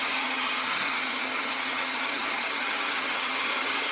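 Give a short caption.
Wyze robot vacuum running its suction fan on the strong setting: a steady whirring rush with a low hum.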